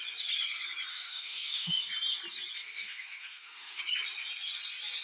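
A dense chorus of many birds chirping and calling at once, high-pitched and overlapping, with a brief low thud about two seconds in.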